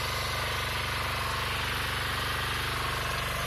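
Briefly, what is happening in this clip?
Agrimate 9 hp single-cylinder diesel power tiller running steadily under load while its rotary tines till soil, a continuous rapid diesel clatter.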